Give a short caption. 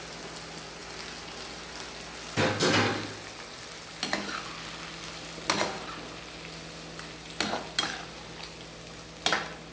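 Marinated chicken pieces in adobo marinade sizzling in a nonstick frying pan, with a spatula scraping and clacking against the pan as they are stirred.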